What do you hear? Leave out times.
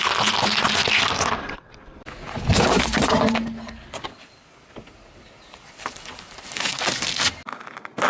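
A car tyre rolling over and crushing a series of objects.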